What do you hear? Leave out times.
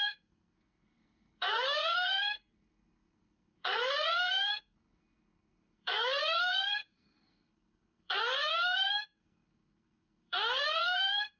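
Star Trek original-series Enterprise intercom door chime sounding its red alert klaxon.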